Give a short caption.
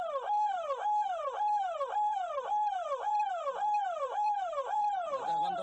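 Ambulance siren wailing, a tone rising, holding.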